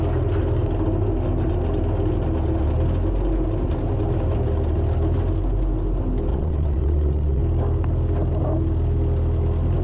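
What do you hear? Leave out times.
Ford 8N tractor's four-cylinder gasoline engine running steadily as it drives through brush pulling a rotary cutter (brush hog), its note shifting slightly a few times with the load.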